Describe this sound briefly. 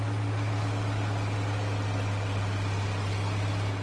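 Tower crane at work: a stretch of site noise with two knocks.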